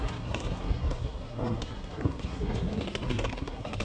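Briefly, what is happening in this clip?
Wind buffeting the microphone over the rumble and rattle of mountain bike tyres rolling at speed over a dirt trail, with many small knocks from bumps along the way.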